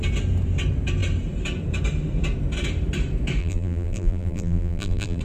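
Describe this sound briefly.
Road and engine noise inside a moving Hyundai car's cabin: a steady low rumble with frequent, irregular small clicks and rattles over it.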